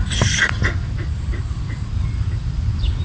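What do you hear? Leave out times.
Dog licking and nibbling at its own coat: faint wet clicks and scratchy ticks.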